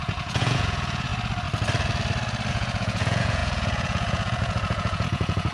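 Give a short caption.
Mega Moto 212 minibike's 212cc single-cylinder four-stroke engine running steadily, its firing pulses even.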